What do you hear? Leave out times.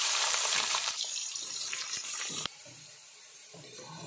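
Cooking sounds from a kitchen across several short cuts.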